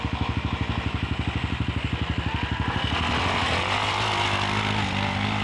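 Motorcycle engine running with an even, rapid beat of about nine to ten pulses a second, then picking up to a fuller, busier run about two and a half seconds in.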